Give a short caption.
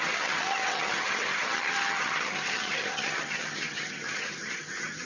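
Crowd applauding and cheering.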